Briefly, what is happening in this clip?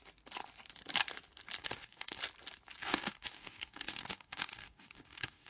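Shiny foil-plastic wrapper of a hockey card pack being torn open and crinkled by hand.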